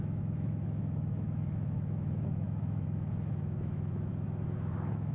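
Motorcycle engine running steadily at cruising speed, with wind noise over it, picked up by a helmet-mounted microphone.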